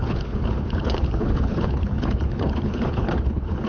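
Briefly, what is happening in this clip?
Vehicle driving.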